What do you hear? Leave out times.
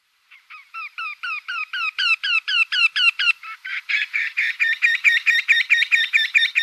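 Eurasian wryneck (Jynx torquilla) calling.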